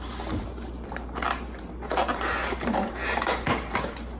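Paper takeout bag and cardboard takeout box being handled and pulled open: rustling and scraping, then two sharp snaps about three and a half seconds in as the box opens.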